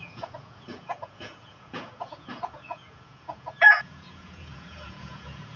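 Rooster clucking in a run of short, uneven notes, then one loud, short squawk about three and a half seconds in.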